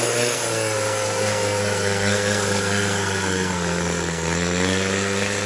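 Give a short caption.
Diesel engine of a modified mud-racing 4x4 revving hard and held at high revs under heavy load, wheels churning in deep clay mud.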